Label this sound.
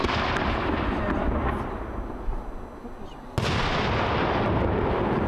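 fireworks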